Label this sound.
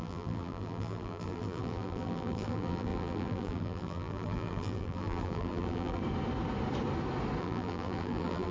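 garbage truck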